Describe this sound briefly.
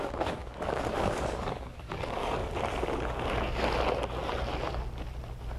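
Dry mortar mix pouring out of paper bags into a steel mixer hopper: a rushing hiss in three long swells, with the paper sacks rustling.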